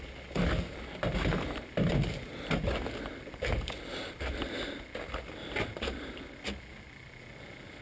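Footsteps climbing iron stairs: irregular knocks and scrapes about once or twice a second, which die away about six and a half seconds in.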